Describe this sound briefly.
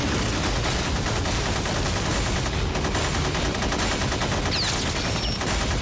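Sustained machine-gun fire: long runs of rapid shots.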